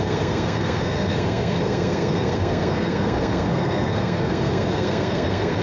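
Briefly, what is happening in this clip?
Steam venting from a ruptured underground steam pipe: a loud, steady rushing noise.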